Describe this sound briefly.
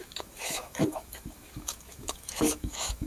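Mouth sounds of someone eating fried meatballs in sauce: chewing and biting, with many scattered wet clicks and smacks. One dull thump.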